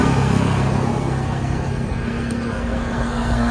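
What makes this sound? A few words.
engine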